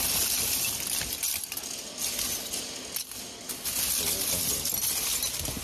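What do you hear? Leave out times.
Pieces of coconut shell charcoal clinking and rattling against each other as a hand stirs and scoops through a sack of them, a bright glassy chink coming in several spells of clatter with short pauses between.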